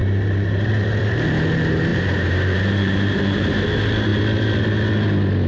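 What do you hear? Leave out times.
Big block dirt modified's V8 engine heard from inside the car, running at steady, fairly low revs with a few small shifts in pitch.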